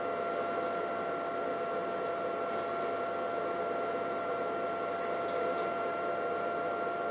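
Steady hum of running equipment with a constant high whine, and a few faint ticks.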